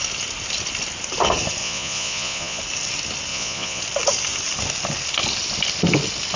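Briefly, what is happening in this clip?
Chops sizzling in a frying pan on a portable gas camp stove.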